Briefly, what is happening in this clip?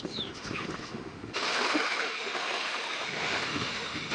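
Small waves lapping at a sandy shore, with many short, high bird chirps in quick succession over them.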